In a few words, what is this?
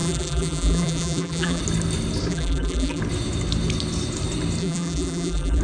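faucet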